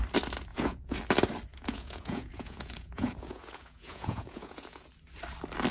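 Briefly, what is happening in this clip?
Matcha clay fizz slime (buttery clay mixed into snow fizz) being kneaded, stretched and pressed by hand, giving off dense, sizzly crackling in quick clusters, with a couple of short pauses.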